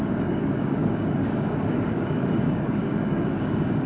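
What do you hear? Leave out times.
Steady cabin roar of a Boeing 737 MAX 8 in cruise, heard from a window seat over the wing: engine and airflow noise, deep and even, with a faint high whine.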